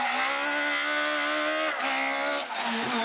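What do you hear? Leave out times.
Rally cars driven hard on a twisting tarmac road, passing one after another: the engines rev up and down as the drivers work the throttle and shift gears through the bends.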